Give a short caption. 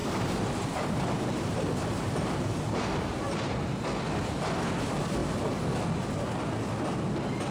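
A train crossing the steel railway bridge right beside the walkway: a loud, steady rumble with the clatter of wheels over rail joints.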